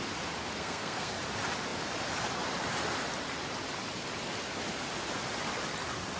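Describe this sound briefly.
Small ocean waves breaking and washing up a sandy beach, a steady rushing surf that swells as each wave comes in.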